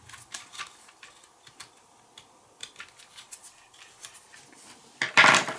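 Small clicks and taps of plastic and metal RC car parts being handled on a workbench, with a louder clattering rattle near the end.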